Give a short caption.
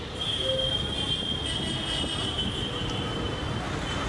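Steady rumble of busy street traffic.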